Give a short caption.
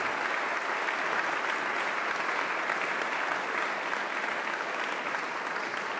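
Audience applauding steadily.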